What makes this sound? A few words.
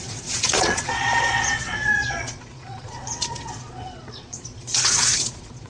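ice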